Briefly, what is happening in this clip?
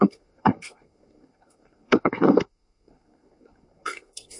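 Scattered short rustles, taps and clicks of objects being handled near the microphones of a video call, cutting in and out.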